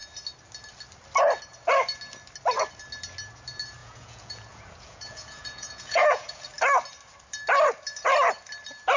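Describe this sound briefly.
Beagle baying on a rabbit trail.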